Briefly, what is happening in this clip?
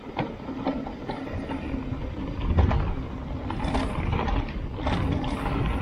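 Mountain bike rattling and clicking along a rough singletrack descent, with several sharp knocks from hits on the trail.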